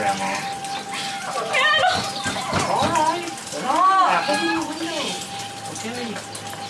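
Indistinct voices talking quietly in short snatches, with a faint steady tone held underneath.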